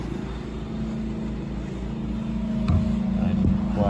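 Steady low machine hum of the lab's background, with a held tone that grows a little louder in the second half. Two short sharp clicks come about three seconds in and again shortly before the end.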